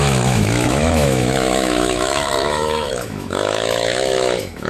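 Dirt bike engine revving hard under load on a steep trail climb, its pitch rising and falling with the throttle. It eases off briefly about three seconds in and again near the end.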